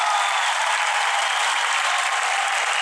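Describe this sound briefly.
Large audience applauding steadily at the close of a piece.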